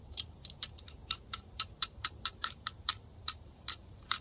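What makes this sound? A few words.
clicks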